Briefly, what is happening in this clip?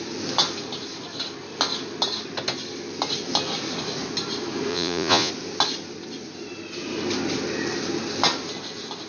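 Fried rice sizzling in a wok while a metal wok ladle stirs and tosses it, with repeated clanks and scrapes of the ladle against the pan.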